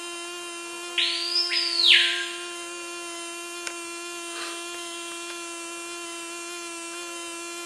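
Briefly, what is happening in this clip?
Mallophora robber fly hovering: a steady wingbeat buzz with many overtones, its pitch wavering slightly.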